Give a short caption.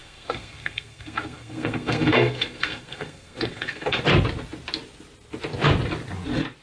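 A car alarm siren goes off when the door of the armed car is opened with the key. First come a few clicks and knocks from the lock and door.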